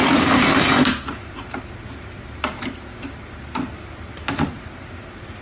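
Cordless drill running as it bores a hole at an angle through the UTV's body panel, stopping about half a second in. A few light clicks and knocks of handling follow.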